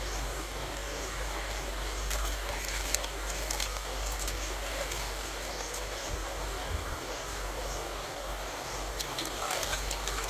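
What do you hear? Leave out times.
Shallow rocky stream flowing steadily, with scattered small clicks over it.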